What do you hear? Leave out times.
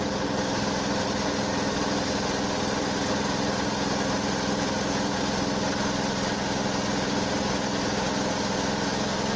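Mini rice mill running steadily as it mills paddy into white rice, a constant mechanical drone.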